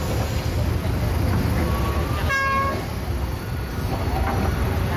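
Diesel engines of a long-reach excavator and dump trucks running steadily. A single short vehicle-horn toot sounds about two and a half seconds in.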